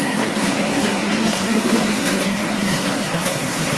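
Toronto Rocket subway train heard from inside the car as it slows to a stop at a station platform: a steady rumble, with a faint falling whine in the first second as it brakes.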